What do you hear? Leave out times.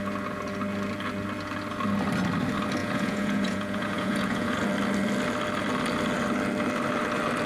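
00 gauge model train running: a Bachmann BR Standard 3MT tank locomotive hauling six-wheel milk tankers and vans.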